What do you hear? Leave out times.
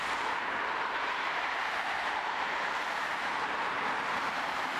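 Road traffic passing close by.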